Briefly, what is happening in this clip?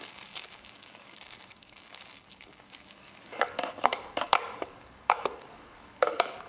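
Disposable plastic gloves crinkling, with crumbs rustling, as a croffle is pressed and rolled in a plate of crumbs.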